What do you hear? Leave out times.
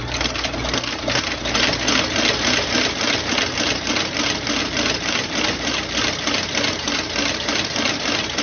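Landis L sole stitcher running, its needle and awl cycling in a rapid steady rhythm over a motor whine as it stitches a leather midsole onto a boot's welt.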